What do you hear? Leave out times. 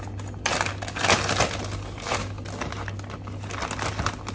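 Clear plastic zip-top bag crinkling as a sandwich is slipped into it and the seal is pressed shut.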